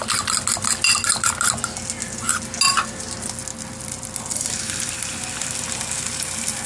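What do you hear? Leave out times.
A bowl of ingredients stirred fast.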